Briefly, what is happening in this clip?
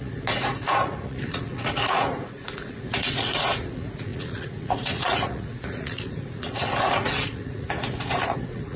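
Saltine crackers being set down one at a time on a metal baking sheet.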